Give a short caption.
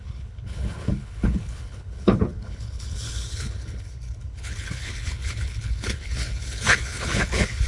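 A sharp thump.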